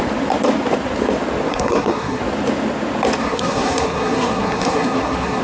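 Blunt scissors working slowly through a hard plastic shampoo bottle, with a few sharp snips and plastic clicks against a steady background hiss. The blades are dull and the bottle is tough, so each cut takes effort.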